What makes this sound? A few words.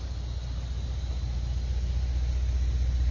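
4WD engine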